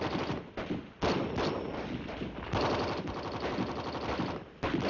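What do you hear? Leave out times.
Dense gunfire from many rifles and automatic weapons, shots and bursts overlapping almost without a break, with a few short lulls.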